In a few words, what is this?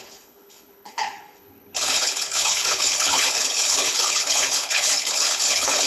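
stirring water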